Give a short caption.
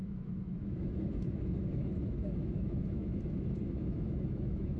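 Steady low rumble of a Boeing 747-400 airliner in flight, heard from inside the cabin.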